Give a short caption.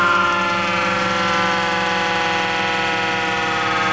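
Federal electromechanical siren winding down after being barely tapped on, its wail slowly and steadily falling in pitch.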